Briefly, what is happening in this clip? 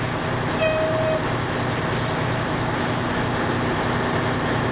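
Fire engine's diesel engine idling steadily, a low even drone.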